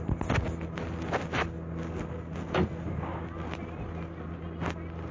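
A few sharp clicks and knocks, a quick cluster of three about half a second in and then single ones spread through the rest, over a low steady hum.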